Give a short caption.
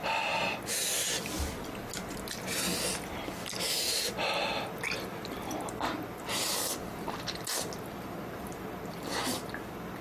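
A man slurping ramen noodles and chewing.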